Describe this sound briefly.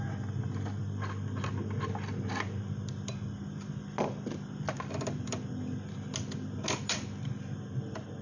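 Irregular metallic clicks and taps of an Allen key working the bolts of a motorcycle exhaust's mounting bracket as it is unbolted, over a steady low hum.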